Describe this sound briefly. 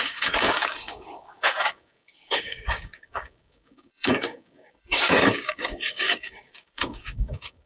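Metal legs and frame of a folding camping table clattering and clicking as they are unfolded and locked into place, with scattered knocks and handling rustles.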